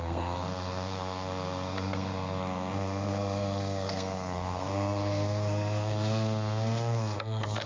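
Small two-stroke brush-cutter engine rigged as a longtail boat motor, running steadily while driving the boat. It gets a little louder about four and a half seconds in, and a few sharp knocks sound near the end.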